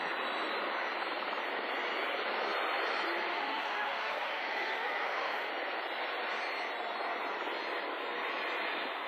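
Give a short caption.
Jet airliner's engines running as it rolls along the runway: a steady rushing noise that swells a little mid-way.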